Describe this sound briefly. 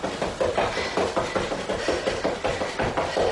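Quick feet drill.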